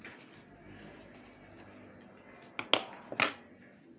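Kitchen utensil handling at a wooden chopping board: faint small ticks, then two sharp knocks about half a second apart near the end as a kitchen knife and a plastic colander are picked up and handled.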